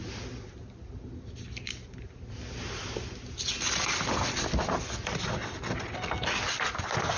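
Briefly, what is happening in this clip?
Knife blade slicing through a sheet of paper.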